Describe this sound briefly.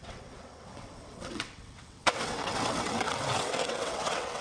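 Skateboard wheels rolling on concrete with a few clicks.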